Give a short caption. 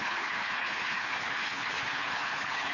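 Heavy rain mixed with hail pouring down, a loud steady hiss with no let-up.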